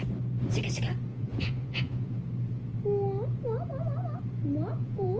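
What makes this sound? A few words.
cat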